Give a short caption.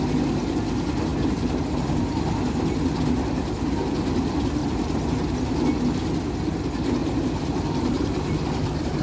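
Combine harvester's diesel engine running steadily at a constant speed, a loud, even mechanical drone.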